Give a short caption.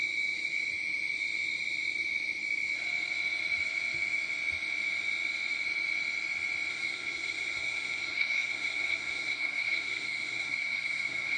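Night insects trilling steadily at a high pitch, with a lower steady hum beneath.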